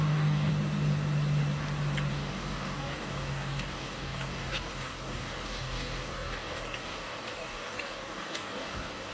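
A steady low hum, like an engine, that fades away about six and a half seconds in, with scattered light clicks and crunches from eating crispy pork crackling by hand at the table.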